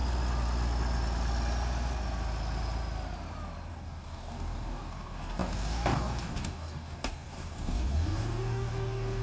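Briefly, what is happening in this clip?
John Deere 544B wheel loader's diesel engine working under load, revving up and falling back again and again as it pushes and lifts a van.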